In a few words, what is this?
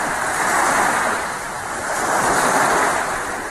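wind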